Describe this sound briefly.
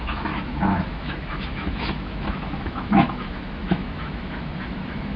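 Two border collies play-wrestling, with brief dog vocal sounds scattered through.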